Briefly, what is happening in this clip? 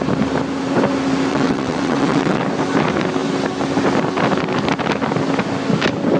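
Engine drone and road noise of a moving road vehicle, heard from inside, steady throughout, with irregular buffeting and knocks of wind on the microphone.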